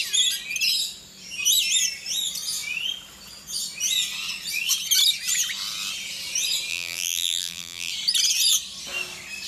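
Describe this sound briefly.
A flock of rainbow lorikeets chattering: many high-pitched, overlapping chirps and screeches, with a faint steady hum underneath.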